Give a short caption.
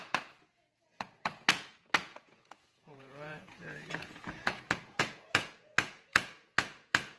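Hammer tapping on a tool set against a glued rivet in a plastic armor belt, to break the rivet and old glue loose.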